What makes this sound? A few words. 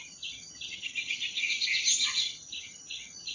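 birds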